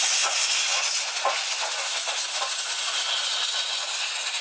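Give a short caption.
A pair of Soviet steam locomotives passing close by under steam, with a steady loud hiss of steam.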